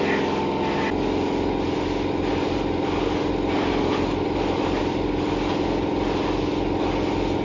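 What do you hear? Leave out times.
Small portable air compressor running steadily and driving a paint spray gun, with the hiss of the spray over the motor's drone.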